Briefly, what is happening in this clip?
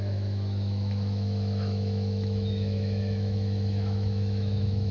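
Steady machinery hum in a cow barn.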